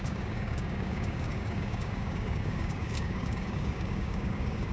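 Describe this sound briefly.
Cessna 172's piston engine and propeller running during the taxi, heard from inside the cabin as a steady, low drone.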